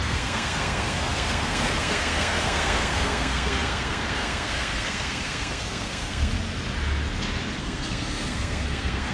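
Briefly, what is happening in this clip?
Steady hiss of rain and car tyres on a wet street, with a low rumble underneath.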